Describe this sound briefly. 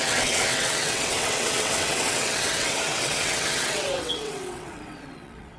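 Shark vacuum cleaner with its crevice tool running steadily.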